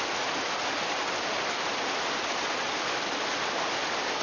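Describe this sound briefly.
Steady rush of a fast-flowing river running over rocks in shallow riffles.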